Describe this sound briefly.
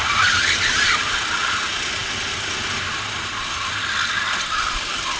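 Rental kart engine running flat out, heard from on board.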